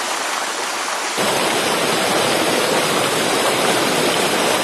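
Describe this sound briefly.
Shallow rocky stream flowing, a steady rush of running water.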